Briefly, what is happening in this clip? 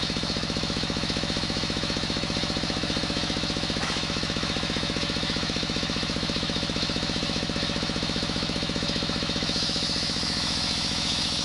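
Stationary engine running steadily, belt-driving a circular saw blade.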